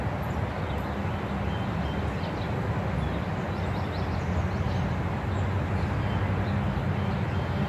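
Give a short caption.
Outdoor ambience: a steady low rumble with faint bird chirps scattered throughout.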